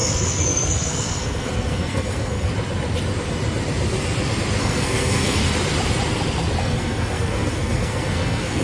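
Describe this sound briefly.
Street traffic with trams passing: a steady rumble of road vehicles and tram wheels.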